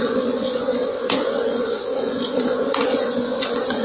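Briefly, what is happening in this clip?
A colony of bees buzzing steadily in a low hum around their nest in a hollow log as it is being opened.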